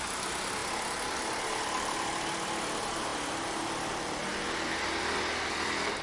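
A road vehicle running close by: a steady engine with a broad hiss that cuts off abruptly near the end.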